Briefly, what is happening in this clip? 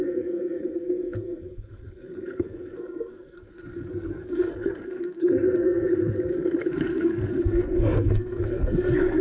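Underwater water noise heard through a submerged camera in a river: muffled gurgling and low rumbling.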